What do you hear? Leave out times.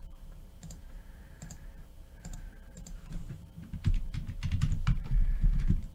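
Computer keyboard typing and mouse clicks, scattered and faint.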